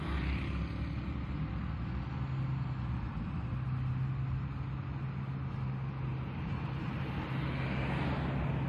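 Diesel engine of a three-axle dump truck running steadily as the truck drives over dirt, with a low, steady engine drone, getting slightly louder near the end as it comes closer.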